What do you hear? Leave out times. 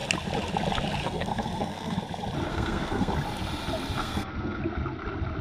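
Underwater water noise picked up by a diver's camera in its housing: a steady gurgling rush with fine crackle throughout.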